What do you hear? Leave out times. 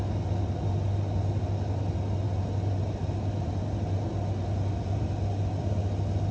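Single-engine ski plane's engine and propeller running steadily and loudly, heard from inside the cabin, as the plane slides across glacier snow on its skis.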